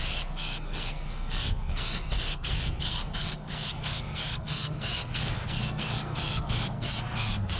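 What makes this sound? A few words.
spray paint can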